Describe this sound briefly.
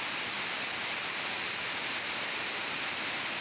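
Heavy rain pouring down in a steady, dense hiss, with water running off roofs.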